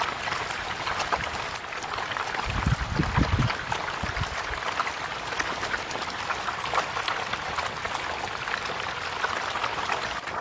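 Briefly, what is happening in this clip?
Dense, continuous splashing and churning of water from a packed crowd of catfish thrashing at the surface in a feeding frenzy, heard as an unbroken hiss of countless small splashes.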